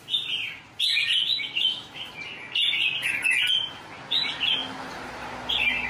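Red-whiskered bulbuls singing: a string of short, bright, warbling phrases, one about every second.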